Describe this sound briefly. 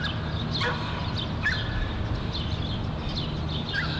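Many small birds chirping in quick short notes throughout, over a steady low hum.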